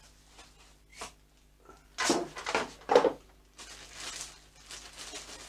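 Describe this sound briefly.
Handling noises: knocks, clicks and rustling as parts are picked up and moved about.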